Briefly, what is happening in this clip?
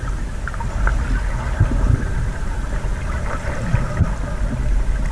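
Underwater ambience: a steady low hum with scattered clicks and crackles through the water.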